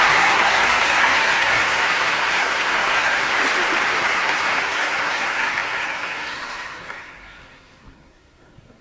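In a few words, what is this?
applause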